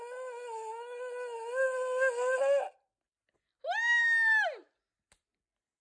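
A child blowing a small ram's-horn shofar: one long, steady, slightly wavering blast that stops about three seconds in. About a second later comes a shorter, higher horn note that slides up at its start and drops away at its end.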